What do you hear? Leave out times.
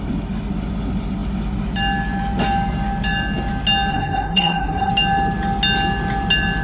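Diesel locomotive's engine rumbling as it rolls slowly past.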